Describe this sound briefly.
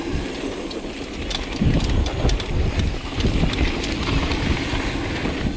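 Mountain bike descending a dirt singletrack: wind buffeting the camera microphone in uneven gusts, tyres rolling over the packed dirt, and short knocks and rattles from the bike over bumps.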